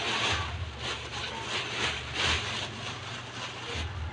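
Thin plastic bag crinkling and rustling as it is handled, in irregular bursts that die down after about three seconds.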